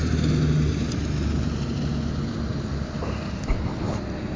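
A motor vehicle passing: a steady engine drone with road noise that fades after the first couple of seconds. Two small clicks come near the end.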